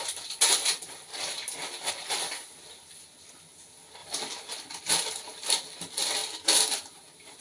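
Plastic bags and food packets rustling and crinkling in irregular bursts as they are handled and put back into a refrigerator, with a quieter pause about two and a half to three and a half seconds in.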